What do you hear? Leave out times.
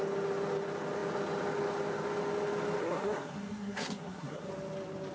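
1928 Graham Brothers truck's engine running under way, its note climbing slowly as the truck gains speed.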